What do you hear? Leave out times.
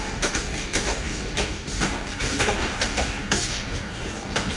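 Pakistan Railways passenger train running: a steady, loud rumble of wheels on track, with frequent irregular knocks and clacks.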